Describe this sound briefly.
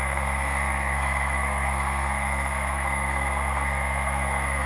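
Light aircraft's engine and propeller droning steadily in cruise, heard from inside the cabin.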